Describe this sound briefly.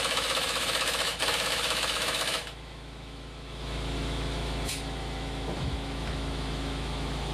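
Cordless impact wrench hammering an ARP crankshaft bolt into the harmonic damper hub of a 392 Hemi, running the bolt down ahead of torquing it to 130 foot-pounds. Light clicks and knocks come first as the tool is set up.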